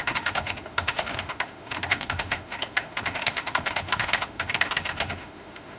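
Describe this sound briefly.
Typing on a KB Paradise V80 mechanical keyboard with Matias Quiet Click switches, a TEX aluminium case and Tai-Hao double-shot keycaps.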